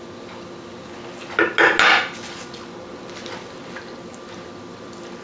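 Metal spoon clattering as it is set down on a cutting board: a quick cluster of clicks and knocks about one and a half seconds in.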